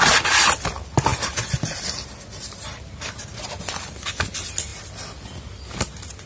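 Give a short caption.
Cardboard box and paper packaging being opened and handled.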